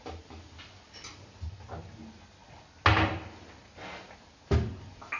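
Light kitchen handling clicks, then three loud knocks, the first about a third of the way in and two more close together near the end, each ringing briefly.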